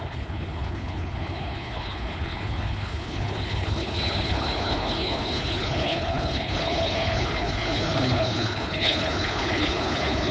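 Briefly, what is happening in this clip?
Airbus A320neo jet engines on landing approach: a hum that grows louder as the airliner nears.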